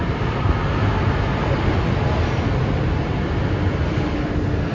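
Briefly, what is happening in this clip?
Cabin noise inside a 2006 New Flyer city bus standing at a stop: a steady low rumble with faint steady tones, and passing cars outside.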